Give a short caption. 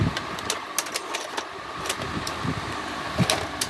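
VHS cassette being pushed into an opened Panasonic VCR, the cassette carriage drawing it in and lowering it onto the tape deck: a string of sharp plastic clicks and a few low clunks over a steady mechanical hum.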